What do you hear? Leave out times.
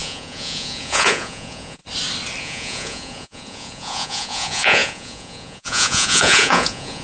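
Kitchen food-prep handling.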